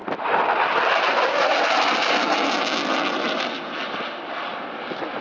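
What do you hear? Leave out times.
Eurofighter Typhoon's twin jet engines roaring in a flypast.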